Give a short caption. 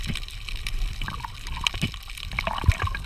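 Water moving around an underwater camera.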